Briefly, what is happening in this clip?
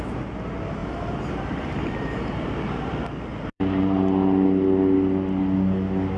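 Cessna 208 Caravan floatplane's turboprop engine running.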